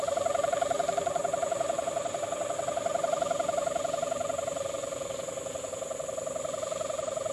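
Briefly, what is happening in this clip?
Kite hummer (sendaren) on a flying kite, droning in the wind: one steady tone with a fluttering beat.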